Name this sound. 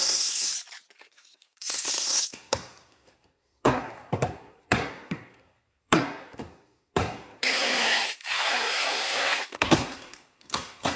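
circular saw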